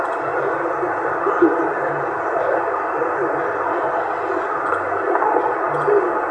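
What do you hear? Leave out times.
Yaesu FT-450 transceiver receiving upper sideband on the 27 MHz CB band: steady band-limited static hiss with a weak voice barely breaking through, a distant station too weak to copy.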